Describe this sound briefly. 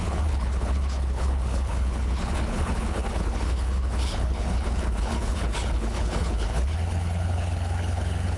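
First-generation 350 small-block Chevy V8 with Vortec heads, running while the 1973 VW Beetle it powers drives, heard from inside the cabin. It makes a steady, deep note whose pitch shifts up and down a few times.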